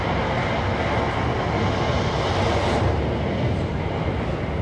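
Exhibition audio-visual recreation of the Mount Vesuvius eruption: a steady low rumble with no breaks.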